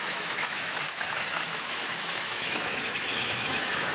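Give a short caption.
Plarail battery-powered toy trains running on plastic track: a steady small-motor whine with the clatter of plastic wheels over the track joints.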